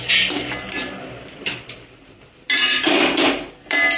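A steel spoon scrapes and knocks against a dry kadai as red chillies and long peppers are stirred in it with no oil. There are a few sharp clicks, then a loud stretch of scraping about three seconds in, then more clinks with a ringing metal tone near the end.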